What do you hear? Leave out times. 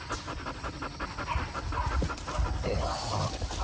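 A boar-hunting dog panting fast and steadily.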